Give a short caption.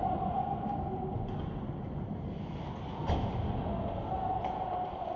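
Ice hockey play heard from the stands of an indoor rink: skates and sticks on the ice with scattered clicks over a steady drone.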